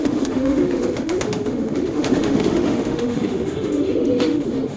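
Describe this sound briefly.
A flock of domestic gola pigeons cooing without a break, many low coos overlapping, with occasional short clicks.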